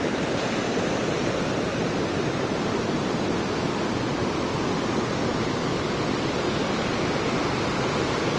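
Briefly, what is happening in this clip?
Nantahala River water running over rocks and shallow rapids, a steady rushing.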